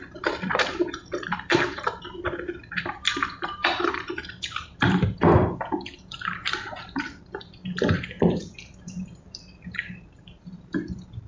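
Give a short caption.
Close-miked slurping and chewing of chicken noodles: many short smacking mouth sounds.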